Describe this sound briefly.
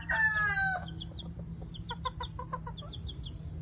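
American gamefowl.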